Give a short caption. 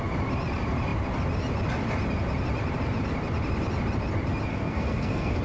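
Seibu Shinjuku Line electric commuter train running along the track, heard from inside the front car behind the cab.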